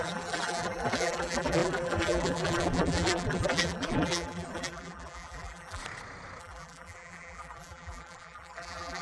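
Tractor and forage wagon machinery running while the wagon discharges chopped silage, loud with many sharp knocks and rattles. Past the middle it drops to a quieter, distant tractor engine, then grows louder again near the end as a loader tractor runs close by.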